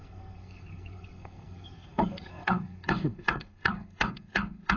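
Repeated sharp knocks of a length of timber used as a persuader, tapping a joiner onto a buried water pipe. The knocks begin about two seconds in and come about three a second, quickening slightly.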